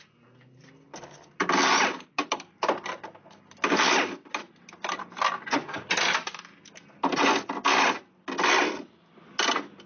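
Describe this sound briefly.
Metal clanks, clicks and rattles as a Maruti Omni's sheet-steel engine cover is worked loose and lifted off, in a string of sharp knocks with lighter clicks between.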